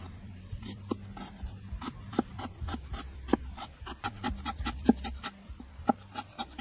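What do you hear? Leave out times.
A metal spatula scraping and clanking in a steel wok as meat is stir-fried over a wood fire.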